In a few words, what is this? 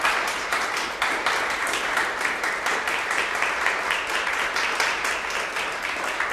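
applause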